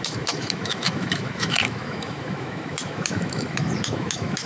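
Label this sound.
metal pick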